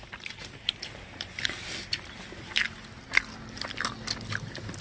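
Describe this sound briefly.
People eating chicken curry and roti by hand: chewing and biting, with scattered short clicks and taps.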